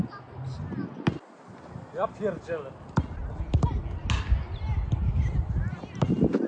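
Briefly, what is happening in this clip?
Basketball bouncing on a hard outdoor court and striking the rim during dunk practice.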